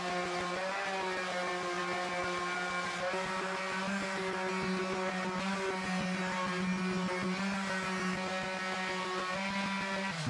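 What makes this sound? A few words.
motor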